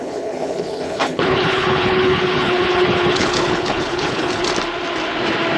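Steady rolling noise of a loaded touring bicycle on a paved path, with wind on the microphone and a steady droning hum running through it.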